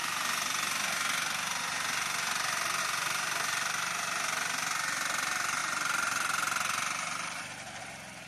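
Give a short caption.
Small walk-behind corn harvester's engine and cutter running steadily while cutting maize stalks.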